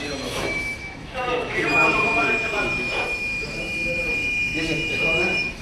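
A buzzer sounding one steady high-pitched tone for about four seconds, starting about one and a half seconds in, after a short blip of the same tone, over people talking in the room.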